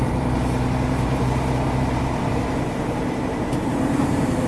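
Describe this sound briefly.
Scania R440's 13-litre six-cylinder diesel engine running steadily at low speed, heard from inside the cab.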